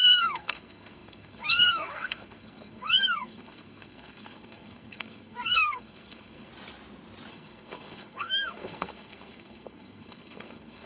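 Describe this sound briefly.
Newborn kitten mewing.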